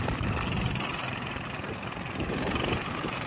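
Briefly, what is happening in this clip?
Coleman mini bike's small single-cylinder engine running steadily under load as it tows a furniture cart, mixed with a steady rushing noise of the cart's wheels rolling.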